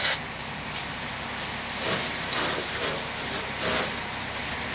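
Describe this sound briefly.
Fire engine's engine and pump running steadily, under the hiss of a hose stream spraying onto a burning car and sending off steam, with several sudden louder rushes of spray noise.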